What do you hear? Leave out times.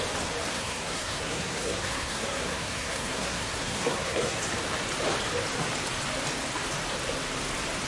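Steady rain falling and pattering on surfaces, with scattered louder drips.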